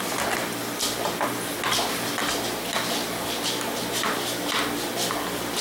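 Plastic pegs clicking into the holes of a Trouble game board: a dozen or so light, sharp clicks, roughly two a second, as a peg is moved along space by space.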